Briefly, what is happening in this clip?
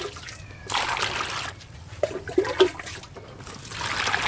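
Vegetables being washed by hand in a steel bowl of water: water splashes and trickles off bell peppers as they are lifted and dipped, in several bursts, with light knocks of produce against the bowl.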